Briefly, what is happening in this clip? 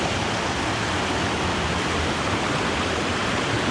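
Fast, swollen stream rushing and churning as white water over rocks and a low ledge in a stone channel: a steady, unbroken rush of water.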